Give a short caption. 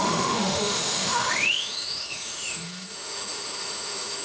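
ATC CNC router with Yaskawa servo drives.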